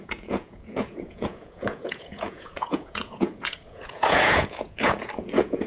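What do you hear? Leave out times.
Crisp bites into a raw Belgian endive leaf and crunchy chewing. Three louder bites are spread through, with quick, steady crunching between them.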